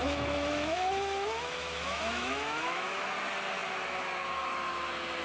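Electric motor of a 3D-printed RC jet boat whining as it speeds up: the pitch climbs in steps for about three seconds, then holds steady over a hiss.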